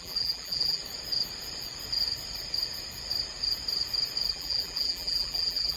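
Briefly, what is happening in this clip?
Night-time insect chorus.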